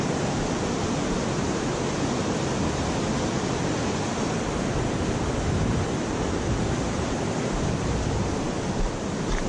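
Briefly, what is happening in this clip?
Steady rushing of river water close by.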